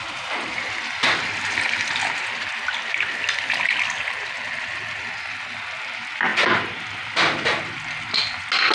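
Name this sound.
frying pan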